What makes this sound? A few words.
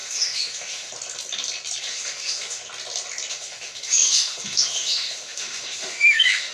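lory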